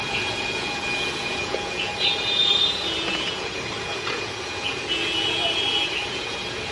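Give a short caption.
Steady street traffic noise with a few short vehicle horn toots.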